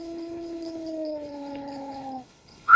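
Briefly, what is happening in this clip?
Gray wolf howling: one long howl slowly falling in pitch.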